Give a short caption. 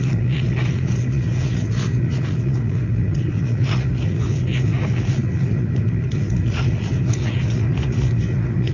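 Knitting needles faintly clicking and scraping against each other, with yarn rustling as stitches are knitted, over a steady low hum.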